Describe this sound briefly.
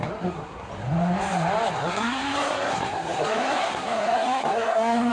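Rally car engines at full throttle, revving up and dropping back through gear changes, switching abruptly between cars a couple of times.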